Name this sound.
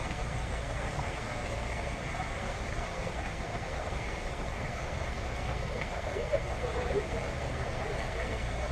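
river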